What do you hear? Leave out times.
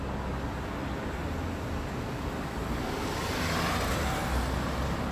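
Steady city street traffic noise.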